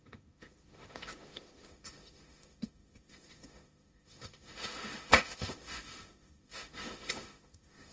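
Small handling noises of bonsai wire being worked around a lemon tree's branches: light rustling and scattered clicks, with one sharp click a little past halfway.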